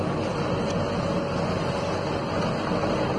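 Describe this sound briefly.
Komatsu PC200F tracked harvester's diesel engine running steadily under working load as the machine swings round and lifts its boom and harvester head.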